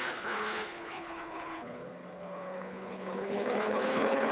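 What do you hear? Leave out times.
Racing motorcycles accelerating hard past on a circuit, one after another. The engines rev up through the gears with clear upshifts, in several loud passes with quieter engine sound in between.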